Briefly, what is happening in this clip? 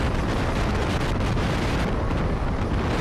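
Loud, steady rushing rumble of two passenger trains crossing at speed, heard from the open doorway of one of them: wheels on rail and wind as the other train's coaches pass close on the adjacent track.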